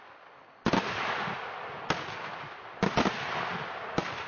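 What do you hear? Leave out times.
Daytime aerial fireworks shells bursting overhead in quick succession.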